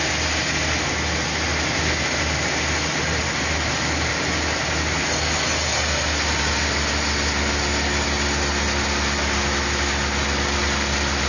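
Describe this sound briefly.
Band sawmill running with a steady low hum.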